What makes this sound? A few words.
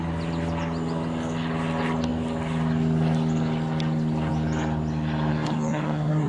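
engine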